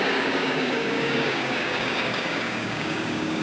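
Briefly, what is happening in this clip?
A pack of six sportsman-division stock cars racing around a paved oval.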